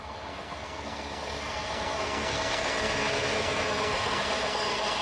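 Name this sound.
passenger train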